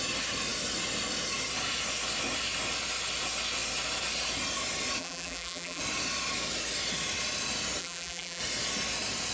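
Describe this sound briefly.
Wet sandblasting: a pressure washer's sand-blasting nozzle spraying a steady, hissing jet of water and sand against a rusty steel frame and rear differential to strip it to bare metal.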